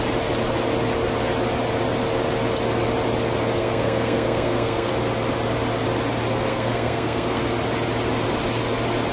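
Steady rush and hum of a glassblowing hot shop's gas burners and blower fans, unchanging throughout, with a few faint ticks of hand tools on the glass.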